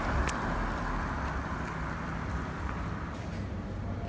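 Car driving past on a street, its tyre and engine noise fading away over about three seconds over a low traffic rumble, with one short tick about half a second in.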